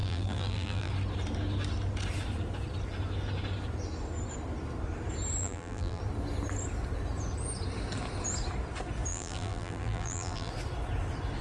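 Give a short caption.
Steady low rumble of an approaching CSX diesel freight locomotive.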